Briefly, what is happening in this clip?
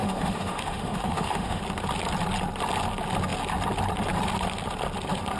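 Knobby mountain-bike tyre rolling fast over a gravel track: a steady crunching of loose stones under the tread mixed with the rattle of the bike, heard from right beside the front wheel.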